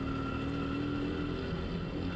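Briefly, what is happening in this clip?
Dafra Super 50cc motorcycle engine running on the road at a steady pace, its pitch holding level for stretches and breaking off briefly a few times before picking up again.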